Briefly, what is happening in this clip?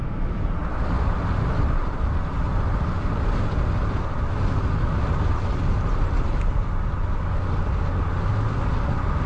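Steady engine and road noise of a vehicle being driven, a low continuous rumble with an even engine hum.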